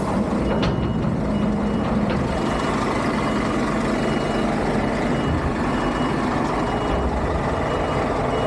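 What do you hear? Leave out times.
Heavy diesel engines running steadily while a loader bucket tips grain into a bulk tipper trailer.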